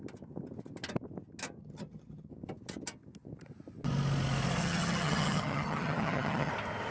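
Light clicks and taps as a hand handles the loose, embossed metal exhaust heat shield hanging from under a car. About four seconds in, loud road noise from passing traffic cuts in suddenly, with a low engine hum for a second or two, and runs on as a truck goes by.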